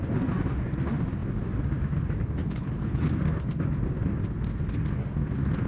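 Steady low rumble of wind buffeting the microphone, with scattered faint clicks and crackles.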